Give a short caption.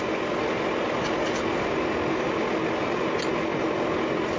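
A steady hiss over a low hum.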